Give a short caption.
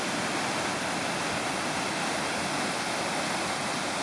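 Waterfall cascading down a rock face.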